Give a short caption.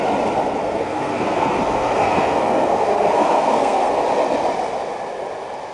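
Class 47 diesel locomotive passing at speed.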